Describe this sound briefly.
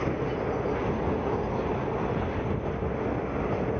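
A passenger train running at speed, heard from inside the coach.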